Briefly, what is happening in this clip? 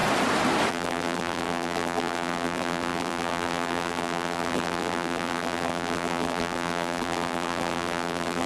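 Steady rain falling, an even hiss that holds level throughout with no single sound standing out above it.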